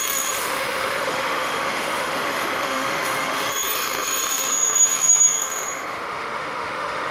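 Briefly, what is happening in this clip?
A JNR Class DD51 diesel-hydraulic locomotive's engines run steadily as it rolls slowly past at close range, hauling flat wagons loaded with rails.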